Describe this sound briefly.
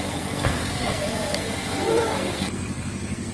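A steady low engine hum running throughout, with faint voices.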